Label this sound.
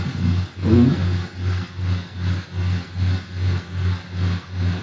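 machine hum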